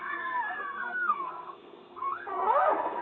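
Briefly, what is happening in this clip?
A litter of newborn pit bull puppies squealing and whining, many high-pitched cries overlapping, each one rising and falling in pitch.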